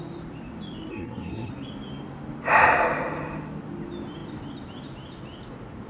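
A man's loud sigh, about three seconds in, lasting about a second. Small birds chirp faintly now and then in the background.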